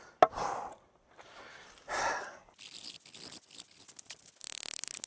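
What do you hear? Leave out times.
A blade cutting a notch into a wooden pole, in runs of rapid rasping strokes with short pauses between them.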